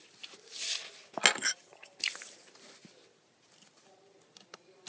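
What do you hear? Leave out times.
Strips of sticky tape being peeled apart and handled, giving several ripping, crackling tears.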